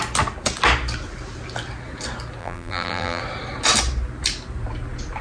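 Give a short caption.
Close-up wet eating sounds while eating sauced spare ribs by hand: a few sharp lip smacks and mouth clicks.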